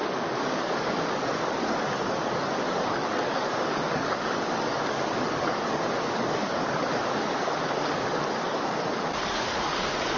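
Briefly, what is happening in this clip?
A rocky mountain trout stream rushing over a riffle: a steady wash of running water.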